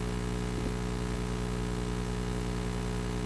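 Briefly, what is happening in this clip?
Steady electrical mains hum with a stack of overtones.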